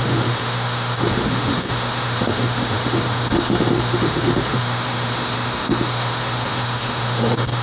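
A thin card being worked under a freshly 3D-printed plastic knife to pry it off the glued-down print bed: faint scratching and light ticks as the card scrapes along the bed and under the printed plastic, over a steady low hum.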